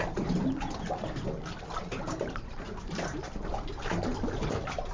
Lithuania, Dusetos, on the pontoon
standing on the pontoon footbridge